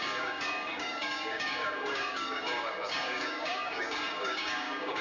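Church bells swung full circle in the Spanish volteo style, ringing a fast, continuous peal of overlapping strikes.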